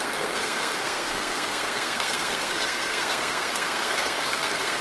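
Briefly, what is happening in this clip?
Steady rain falling on leafy foliage, a constant hiss full of small individual drop hits.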